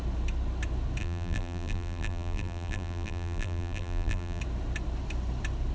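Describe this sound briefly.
Steady low rumble of a car cabin while the car creeps along in slow traffic.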